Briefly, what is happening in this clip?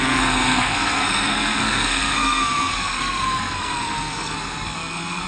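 Snowmobile engine running under constantly changing throttle.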